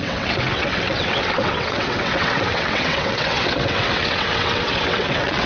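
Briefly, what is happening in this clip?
Vehicle being driven over rough ground under a steady, dense rush of noise.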